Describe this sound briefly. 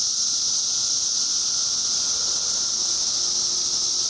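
Dense chorus of periodical cicadas (the 2013 Brood II emergence): a loud, steady, high-pitched shrill hiss with a fainter lower drone beneath it.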